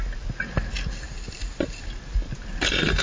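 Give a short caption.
Scuba diver breathing underwater through a regulator.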